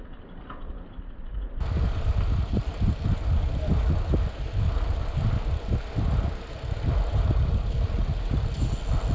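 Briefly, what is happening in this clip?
Wind buffeting the microphone of a handlebar-mounted camera on a moving bicycle, with tyre and road rumble: a steady, gusty rush strongest in the lows.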